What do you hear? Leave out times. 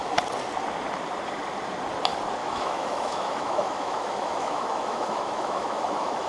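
Small mountain stream rushing steadily over rocks.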